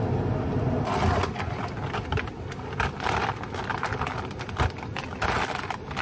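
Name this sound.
cereal pouring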